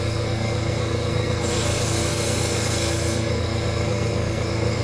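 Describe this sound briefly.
An airbrush spraying paint through a flame stencil in short hissing bursts.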